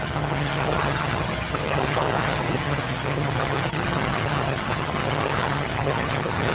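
Wind buffeting the microphone over sea water, with small waves lapping and splashing and a steady low hum underneath.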